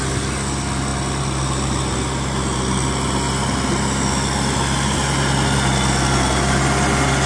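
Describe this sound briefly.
Kubota tractor's diesel engine running steadily under load as it pulls a rotary tiller through flooded, muddy ground, with the rushing, splashing noise of churned mud and water.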